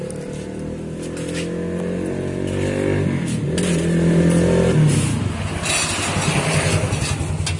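A motorcycle passing along the street, its engine growing louder to a peak about four and a half seconds in, its pitch dropping as it goes by, then fading.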